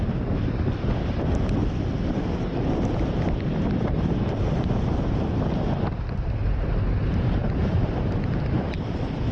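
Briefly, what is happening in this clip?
Steady rush of wind buffeting a hood-mounted action camera on a moving car, mixed with tyres hissing over a wet, rain-covered road.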